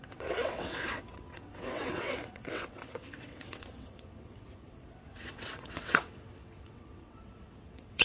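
Zipper of a small Vault Nano case pulled open in two rasping strokes, followed by handling rustles and two sharp metal clicks from the balisong knives, the second ringing briefly.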